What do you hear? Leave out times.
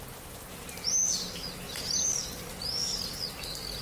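Stock nature ambience: birds chirping in quick, high, repeated notes over a steady background hiss.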